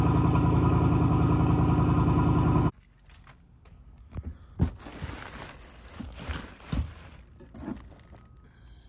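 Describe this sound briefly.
Cold start of a 2024 Ford Mustang GT's 5.0-litre Coyote V8: the starter cranks briefly.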